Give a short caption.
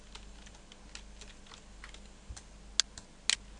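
Computer keyboard typing: irregular, quick keystrokes with a few louder clicks among them.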